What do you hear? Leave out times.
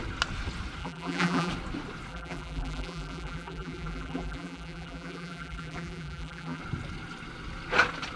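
Steady low rumble of wind on the microphone and water around a small fishing boat, with a few scattered knocks and clicks on deck.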